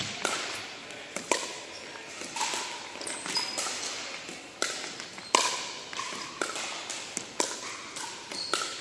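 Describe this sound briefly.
Pickleball rally.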